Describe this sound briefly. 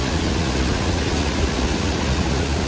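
Flood water pouring through the lifted spillway gates of a dam and crashing down the spillway in a loud, steady rush.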